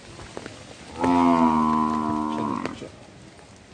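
A cow mooing once: one long call of about a second and a half, starting a little over a second in and dipping slightly in pitch as it ends.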